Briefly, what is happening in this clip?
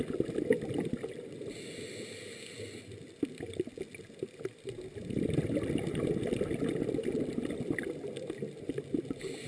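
Scuba diver's breathing through a regulator, heard underwater: a short hiss on each inhale.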